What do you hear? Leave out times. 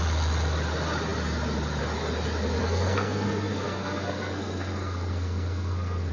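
Heavy-truck traffic on a wet mountain road.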